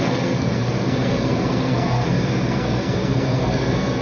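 A steady low machine hum that does not change, of the kind a building's air-conditioning or ventilation unit makes.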